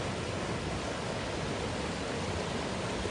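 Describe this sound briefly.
Mountain river pouring over a small rock cascade into a pool: a steady rush of white water.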